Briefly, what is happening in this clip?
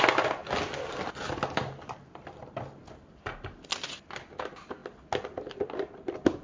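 Plastic food packaging crinkling and frozen breaded food pieces knocking against clear plastic storage containers as they are packed in, in irregular bursts with scattered clicks and thunks.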